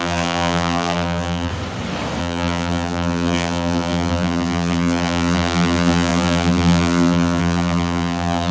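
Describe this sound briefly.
Road traffic noise.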